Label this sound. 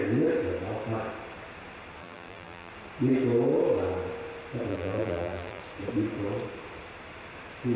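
male voice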